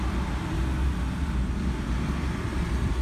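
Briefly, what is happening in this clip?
Steady low vehicle rumble heard inside the cabin of a stationary Honda N-VAN.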